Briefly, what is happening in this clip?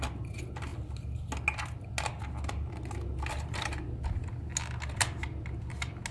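A hard plastic children's toy being handled: scattered light clicks and taps of its plastic shell and buttons.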